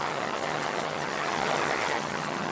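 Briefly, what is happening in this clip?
A steady rushing wash of open-air noise, with the faint drone of a distant aerobatic propeller plane's engine underneath.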